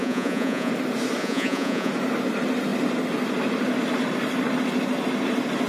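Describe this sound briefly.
A steady mechanical hum of background noise with a constant low tone, unchanging throughout.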